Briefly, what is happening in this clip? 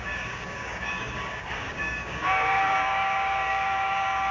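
Steam whistle from the sound system of an HO-scale model of Strasburg Rail Road steam locomotive No. 90, blowing two long blasts, a short one and a long one: the grade-crossing signal.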